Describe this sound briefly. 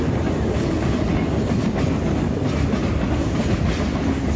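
Freight train cars rolling fast past at close range: a steady rumble of steel wheels on rail, with frequent clicks from the wheels. The passing cars include lumber flatcars, tank cars and boxcars.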